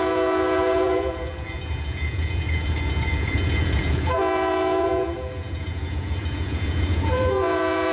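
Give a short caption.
Diesel locomotive horn blowing the grade-crossing signal as a freight train approaches: long, long, short, long, each blast a chord of several tones. Under it a Safetran mechanical crossing bell rings steadily, with a low rumble between the blasts.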